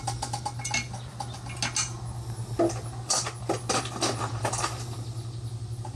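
Dry ice pellets clinking and rattling as they are scooped from a cooler and poured into a tall graduated cylinder. The sharp clicks come at irregular intervals, the loudest about three seconds in, over a steady low hum.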